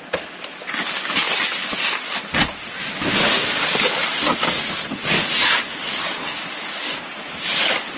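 Bedding rustling and shuffling as sheets and a blanket are handled and someone climbs onto a mattress, with scattered knocks and bumps; the loudest is a single thump about two and a half seconds in.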